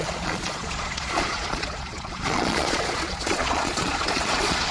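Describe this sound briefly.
Water splashing and trickling, with many small sharp splashes and clicks.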